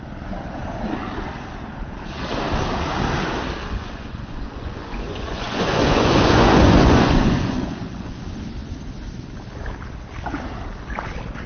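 Surf on a sandy beach: waves breaking and washing up the sand in swells, the loudest about six seconds in and another near the end, with wind on the microphone.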